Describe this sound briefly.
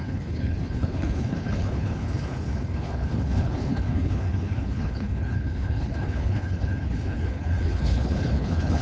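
Double-stack intermodal freight cars rolling past at speed: a loud, steady rumble of steel wheels on rail, with a thin high tone running through it and clicks over rail joints now and then.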